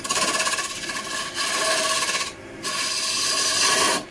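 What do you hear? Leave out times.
Wood lathe spinning a wooden club blank with a steady motor hum.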